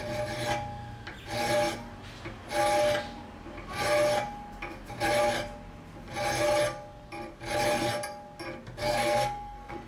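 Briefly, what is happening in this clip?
Flat hand file rasping across the steel of a knife blade clamped in a vise-held filing jig, cutting the bevel in regular back-and-forth strokes.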